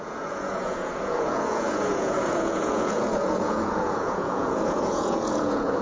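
Race cars running laps on a short oval track, several engines at once with their pitches sliding up and down as they pass; the sound grows louder about a second in.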